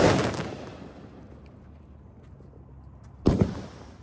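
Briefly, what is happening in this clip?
Consumer fireworks going off.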